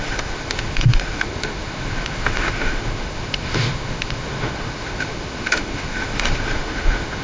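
Kawasaki dirt bike rolling over a rocky, needle-covered trail: irregular clicks and knocks, the loudest about half a second in, with no engine note heard.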